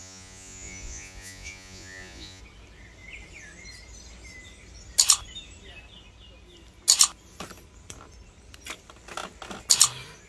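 Three sharp double mouse clicks, about two seconds apart, over faint bird chirps and light outdoor background noise.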